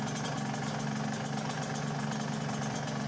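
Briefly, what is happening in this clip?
Yamaha TZM 150's liquid-cooled two-stroke single-cylinder engine idling steadily, running again on its first start after ten years laid up.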